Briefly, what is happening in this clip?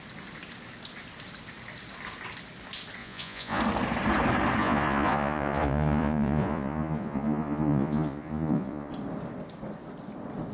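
Steady rain with two long rolls of thunder.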